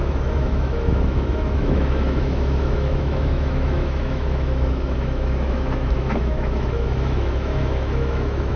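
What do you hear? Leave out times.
Motorcycle engine running steadily while riding up a rough dirt track, under a loud continuous low rumble.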